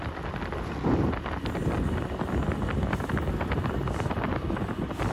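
Wind buffeting the microphone of a moving scooter, a steady rushing with fine crackle and a louder gust about a second in, with the scooter's running and road noise beneath.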